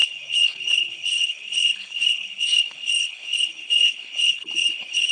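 A cricket chirping, one steady high note pulsing evenly about two to three times a second.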